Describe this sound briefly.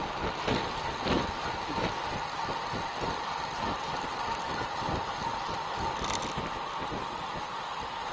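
Wind buffeting the microphone of a camera on a moving road bicycle, with road and tyre noise.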